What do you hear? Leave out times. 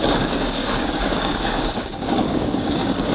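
Loud, steady rush of wind buffeting the microphone of a camera carried down a snow slope on a snowboard run, with faint irregular scrapes and knocks throughout.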